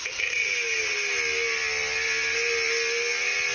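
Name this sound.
angle grinder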